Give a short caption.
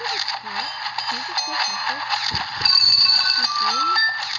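Soundtrack of a Fruity Pebbles cereal TV commercial: a bright, busy mix of chiming tones and noise with a voice beneath it, cutting off abruptly as the ad ends.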